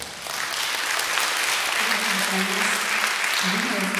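Audience applauding, building up about half a second in as the band's last chord fades, and then holding steady.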